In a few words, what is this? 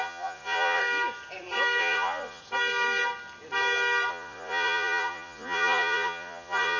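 car alarm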